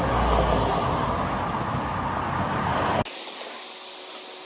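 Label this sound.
traffic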